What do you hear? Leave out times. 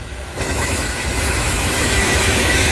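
Long freight train passing close at speed: a fainter rumble of its approach.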